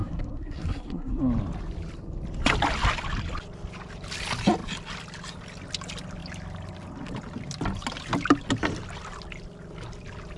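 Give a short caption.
Water lapping against the hull of a small outrigger boat under a steady low rumble.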